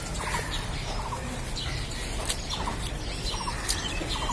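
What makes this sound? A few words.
birds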